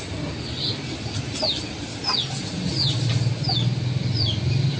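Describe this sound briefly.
Chickens clucking softly while dust bathing in loose dirt, with scratchy scuffs of soil.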